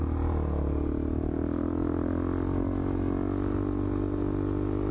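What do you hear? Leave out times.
Suzuki DR-Z400SM supermoto's single-cylinder four-stroke engine being ridden, heard from the rider's seat.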